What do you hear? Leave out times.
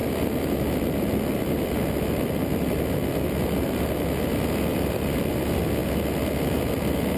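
Paramotor engine and propeller running at a steady pitch, mixed with heavy wind rush on the microphone in flight.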